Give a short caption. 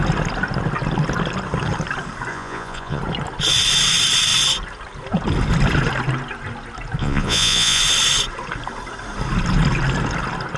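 Scuba diver breathing through a regulator underwater.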